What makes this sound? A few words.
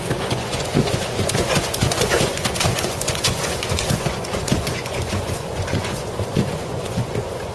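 horse hooves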